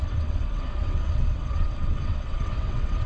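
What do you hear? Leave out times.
Road and wind noise from a moving vehicle: a heavy, fluctuating low rumble of wind on the camera microphone, with a steady whine that drifts slightly in pitch.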